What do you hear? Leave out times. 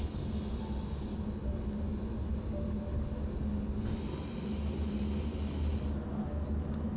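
Kitchen sounds over a steady low hum: a few sharp clinks.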